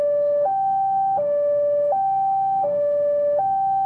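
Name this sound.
warning signal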